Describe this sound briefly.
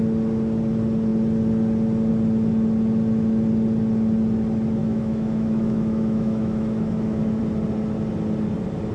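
Lake Renegade amphibian's pylon-mounted pusher engine and propeller, a steady drone heard from inside the cockpit.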